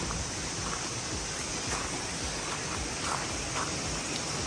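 Steady rush of flowing river water, with footsteps crunching on gravel about every half second.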